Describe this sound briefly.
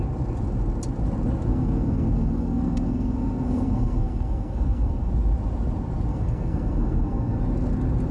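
A Porsche sports car's engine heard from inside the cabin, running at moderate speed and pulling through the gears, its note rising and falling with throttle and shifts.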